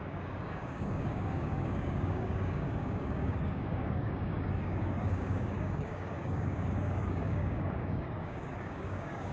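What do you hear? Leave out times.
Steady low rumble of city road traffic.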